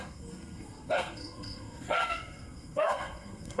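A dog barking, five single barks about a second apart.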